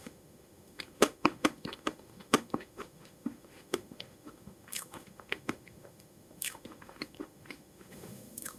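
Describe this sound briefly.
Close-miked eating of chocolate strawberry cake.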